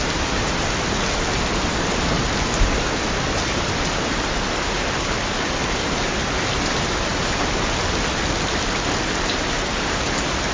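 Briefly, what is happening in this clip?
Steady rain falling, an even hiss that doesn't change.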